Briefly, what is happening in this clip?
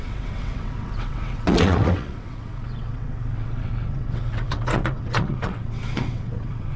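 A motor vehicle's engine idling with a steady low hum, while things are knocked and clattered about in a scattered series of sharp knocks.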